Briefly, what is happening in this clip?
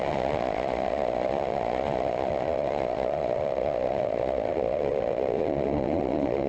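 Motorcycle engine running while riding along a country road, mixed with wind rush.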